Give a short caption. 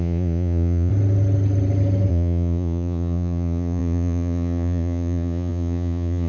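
Diesel railcars of a heritage train approaching and passing.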